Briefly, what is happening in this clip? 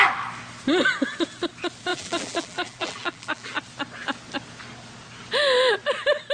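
American Bully dog making quick runs of short, pitched bark-like grunts and yips in several bursts with pauses between, sounding angry.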